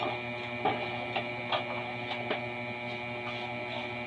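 Metal garden trowel working potting mix, giving a handful of short scrapes and knocks in the first two and a half seconds, over a steady electrical hum.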